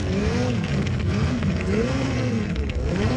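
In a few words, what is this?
snowmobile engine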